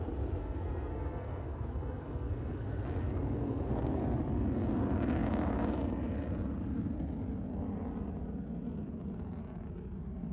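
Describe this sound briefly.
F-16 Fighting Falcon's single jet engine passing overhead.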